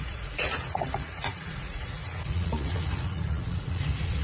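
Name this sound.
stirring pan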